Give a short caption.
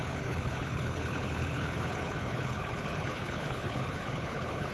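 Case IH Farmall 95C tractor's four-cylinder diesel engine running steadily while it works the front loader, scooping and lifting a grab of manure.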